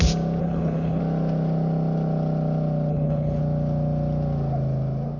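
2019 Polaris HighLifter 850 quad's engine running at a steady speed, with one sharp knock about a quarter second in. Near the end the pitch drops slightly and the sound cuts off.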